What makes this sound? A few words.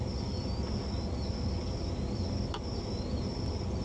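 cricket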